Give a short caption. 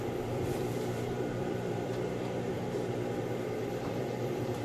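Steady hum of an industrial sewing machine's motor running idle, with occasional soft crinkles of a plastic sheet being handled.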